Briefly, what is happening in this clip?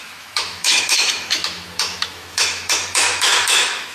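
Brass hammer striking steel as the new carrier, a tight fit with its shims, is tapped home in a Jeep JK's Dana 30 front axle housing. A few scattered taps come first.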